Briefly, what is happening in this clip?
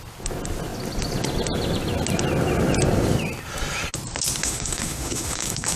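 Dry-grass tinder and twigs burning in a campfire.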